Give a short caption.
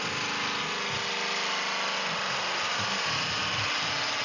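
Diesel engine of a modified Ford pulling tractor running under heavy load on a pull, a loud, steady drone at a near-constant pitch.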